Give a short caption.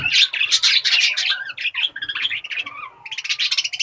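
Birds chirping and squawking in busy, broken bursts.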